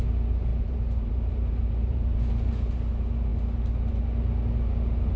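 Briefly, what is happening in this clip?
A Citybus bus driving along, heard from inside the cabin: a steady engine and drivetrain hum over a deep road rumble, with light rattles.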